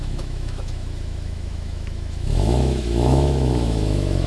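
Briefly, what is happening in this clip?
Subaru Impreza WRX STI's turbocharged flat-four engine through an HKS Super Turbo Muffler.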